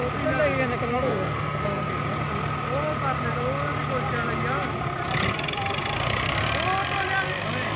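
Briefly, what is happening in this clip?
Diesel engines of two tractors, a Swaraj 855 and a Preet 6049, running hard as they pull against each other in a tug-of-war.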